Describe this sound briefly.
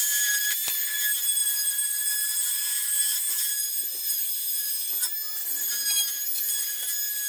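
Oscillating multi-tool cutting into a plasterboard wall corner.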